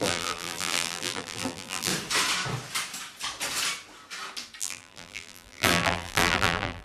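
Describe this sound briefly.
Rummaging in a wooden cupboard.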